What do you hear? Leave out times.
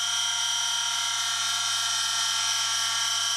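Electric motor of a friction-test rig running steadily, its shaft turning against a metal test sample pressed on it by a 1 kg lever load in engine oil: metal-on-metal friction under load. The motor's hum sits under a steady high-pitched whine that holds constant throughout.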